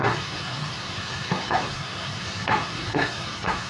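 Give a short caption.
Ceramic spice jars and their lids being handled, giving about seven sharp clinks at uneven intervals over a faint low hum.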